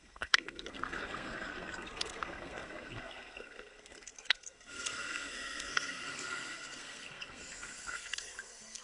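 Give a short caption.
Scuba diver breathing underwater through a regulator.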